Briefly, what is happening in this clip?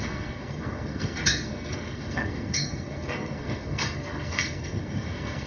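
Scattered light metallic clinks and clatters as things are handled at a bicycle.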